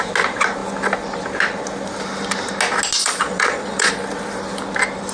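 Irregular sharp metal clicks and taps of a 10 mm wrench being worked on the rear brake pedal's height-adjuster bolt of a 2006 Kawasaki KX250F dirt bike, as the adjuster is turned to lower the pedal.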